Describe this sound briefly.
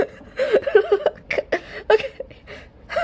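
A young person's excited high-pitched squeals, gasps and giggles.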